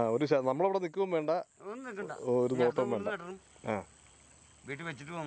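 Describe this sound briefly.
A man talking in bursts, over a steady high-pitched drone of insects.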